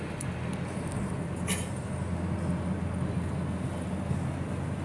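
Steady car-cabin noise of a car being driven at road speed, a low engine and tyre rumble. A brief click about half a second in and a short sharp crackle near two seconds in.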